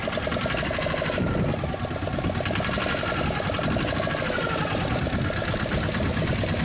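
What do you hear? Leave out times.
Small fishing boat's engine running steadily with an even rhythm, over a constant rush of wind and sea.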